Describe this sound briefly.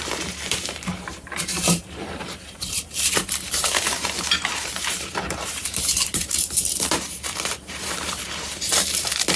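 Reformed gym chalk crushed and crumbled by hand: an unbroken run of crisp, crunchy cracks and snaps as chalk pieces break, with softer crumbling of chalk powder between them.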